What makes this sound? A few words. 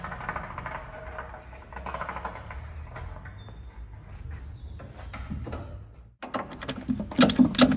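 ratchet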